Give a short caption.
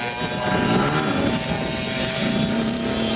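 Quad bike (ATV) engines revving up and down as the quads pull away along a dirt track.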